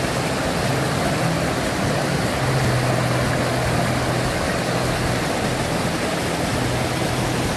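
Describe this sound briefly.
A mountain river flowing over rocks, a steady rush of water, with a faint steady low hum beneath it.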